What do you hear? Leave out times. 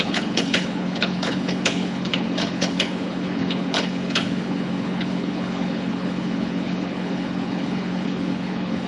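A steady mechanical hum.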